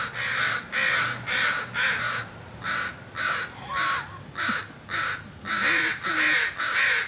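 Crows cawing over and over, about two caws a second without a break: the alarm calls of parent crows defending their young.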